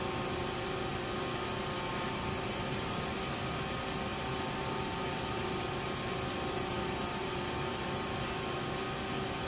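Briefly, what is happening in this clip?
Mori Seiki NT6600 CNC turning center running, with the steady hum of its pumps and drives after the spindle has stopped.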